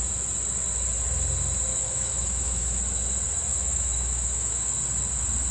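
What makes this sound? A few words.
insects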